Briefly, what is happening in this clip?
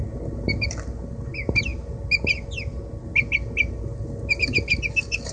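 Young Old English Game bantam chicks peeping in many short high notes.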